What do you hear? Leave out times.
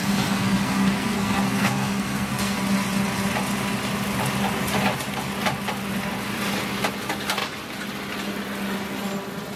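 John Deere 2038R compact tractor's three-cylinder diesel running steadily under load while its Frontier RC2072 rotary cutter mows grass, with a scatter of small ticks from cut material.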